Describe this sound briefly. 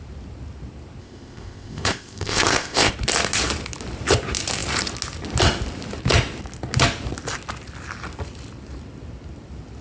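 Hands squishing, stretching and pressing fluffy slime mixed with clay and glitter: wet crackling and popping that comes in four spells, with short quiet pauses between them.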